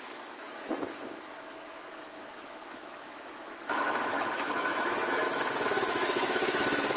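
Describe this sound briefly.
A kei truck driving, heard from low beside its front wheel: steady engine and tyre noise with a few short knocks from bumps.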